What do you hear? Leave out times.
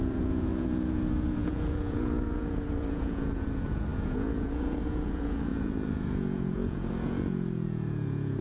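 Yamaha MT-25's 250 cc parallel-twin engine through a Sakura aftermarket exhaust, heard from the rider's seat while riding.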